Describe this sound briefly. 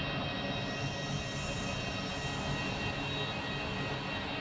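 Steady drone of a Grumman C-2 Greyhound's twin turboprop engines as the aircraft moves along the runway, with a thin high whine over the noise.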